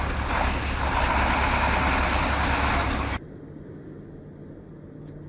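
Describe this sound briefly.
Heavy diesel dump truck engines running loud, with a dense low rumble.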